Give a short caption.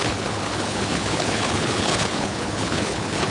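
Steady rushing background noise with a faint low hum. Through it, a few brief scratchy strokes of a marker writing on a whiteboard.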